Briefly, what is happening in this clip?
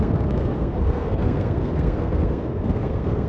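Strong, gusty wind buffeting the microphone on a motorcycle at road speed: a loud, rough rumble that flutters up and down without a break, with the bike's road noise beneath it.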